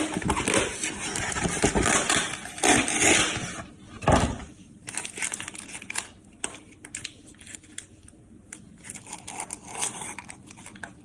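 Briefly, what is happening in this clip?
Sports card packaging being handled.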